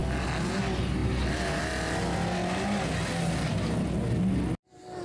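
Talbot Sunbeam rally car's engine running hard at close range, its pitch rising and falling as the driver works the throttle. The sound cuts off abruptly near the end, then swells back up briefly.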